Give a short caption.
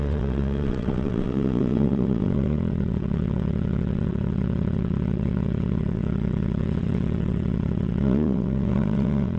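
MV Agusta Brutale 800 Dragster RR's three-cylinder engine running through an aftermarket QD exhaust under way. After a quiet start.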